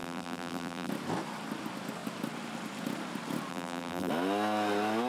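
Trials motorcycle engine, quiet at first, then revved up sharply about four seconds in and held at high revs with a wavering pitch as the bike pulls up a steep slope.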